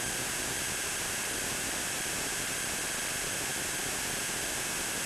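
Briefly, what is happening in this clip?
Evolution Rage 3 sliding mitre saw's motor running: a loud, unchanging rushing whine with a few steady high tones in it, cutting in and out abruptly.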